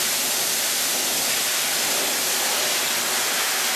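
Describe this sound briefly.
Media-blasting nozzle spraying abrasive under compressed air against a truck cab's sheet metal, stripping the paint down to bare metal: a loud, steady hiss and rush.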